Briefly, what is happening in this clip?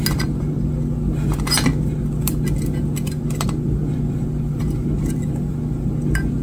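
Trading cards in clear plastic sleeves and holders being handled and set upright on plastic stands: scattered light clicks, taps and rustles, over a steady low hum.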